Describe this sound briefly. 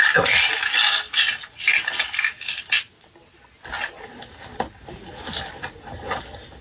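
Small items and packaging being handled and shuffled in a purse.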